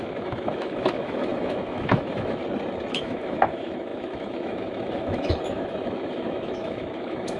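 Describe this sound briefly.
Irregular clicks, taps and knocks of hands working on an opened washing machine: wires and hard plastic housing parts being handled and fitted back together, over steady background noise.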